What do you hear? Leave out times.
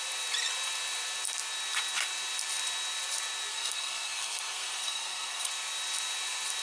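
Steady faint workshop hiss carrying a few thin high tones, broken by scattered small clicks and taps from handling masking tape and the guitar neck.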